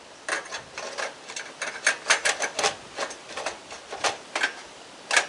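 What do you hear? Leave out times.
Brief rubbing as grease is worked into a BMX bottom-bracket cup.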